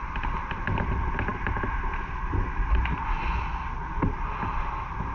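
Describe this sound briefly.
Motorcycle on the move: a steady low engine and road rumble, broken by many short sharp knocks and rattles.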